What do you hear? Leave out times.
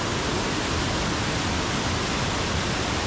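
Waterfalls pouring into a lake pool: a steady rush of falling water.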